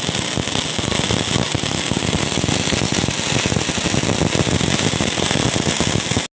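Ground fireworks crackling: a dense, continuous run of sharp pops and crackles over a steady hiss of burning sparks. It cuts off abruptly near the end.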